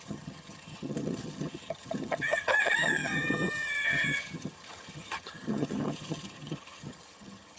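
Rooster crowing once, a cock-a-doodle-doo of about two seconds starting nearly two and a half seconds in.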